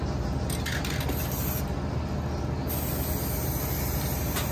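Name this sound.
spray paint can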